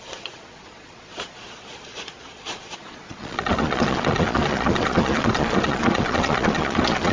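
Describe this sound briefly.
A few faint clicks and rustles.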